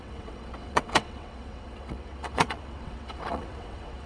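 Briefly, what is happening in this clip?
Handling noise in the Jeep's cargo area.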